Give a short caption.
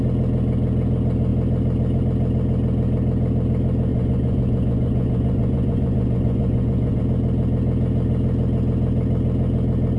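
Detroit Diesel 6-71 two-stroke diesel of a 1955 GMC TDH-4512 bus idling steadily, running on a short 4-inch exhaust elbow set in the manifold instead of a full exhaust system.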